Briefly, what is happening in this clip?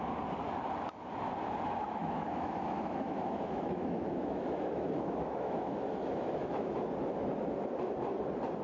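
Osaka Municipal Subway train pulling into an underground station platform, a steady, loud running noise of wheels on rail as it comes in and slows.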